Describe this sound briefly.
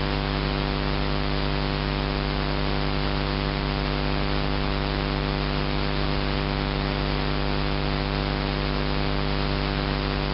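Steady electrical hum with a hiss, holding the same pitch and level throughout.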